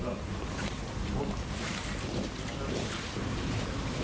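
Wind buffeting the microphone outdoors, a steady low rumble with scattered brief ticks and rustles.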